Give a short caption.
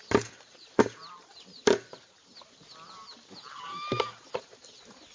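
Chickens clucking in short bursts, with a steady run of quick high chirps behind them.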